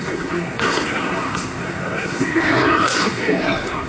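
Two sharp leather smacks of a baseball landing in fielders' gloves during a throw-around, about a second in and again near the three-second mark, the second louder.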